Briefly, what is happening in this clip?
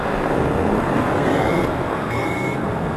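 Paraglider variometer beeping in several runs of short, high beeps, some opening with a rising chirp, the tone a vario gives in lift. Under it, a loud steady rush of wind over the microphone from the flight.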